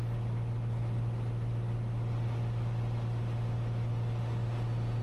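Cessna 182's piston engine and propeller droning steadily at cruise power, with a strong, unchanging low hum.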